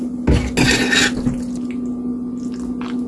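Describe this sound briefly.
Plastic squeeze bottle of French's yellow mustard being squeezed over a bowl of food.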